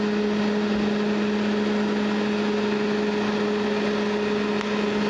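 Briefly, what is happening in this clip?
Electric juicer switching on.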